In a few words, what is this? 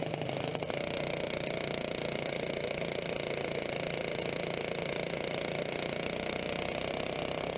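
kart engine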